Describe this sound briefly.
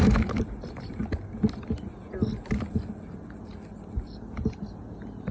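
Handling noise from a phone being moved with fabric rubbing over it.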